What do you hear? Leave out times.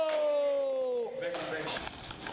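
Skateboard wheels rolling over rough asphalt in a steady rumble.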